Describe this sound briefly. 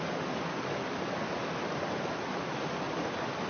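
A small rocky stream rushing over low cascades between mossy boulders: a steady, even rush of water.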